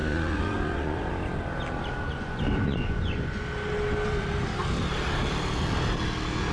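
Road traffic: motor vehicle engines running, with a steady whine and a surge in the rumble about two and a half seconds in.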